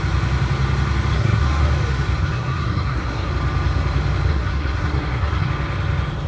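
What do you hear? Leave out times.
Passenger cabin of a DAF SB4000 bus with Jonckheere body under way: a steady low engine drone with road and body noise.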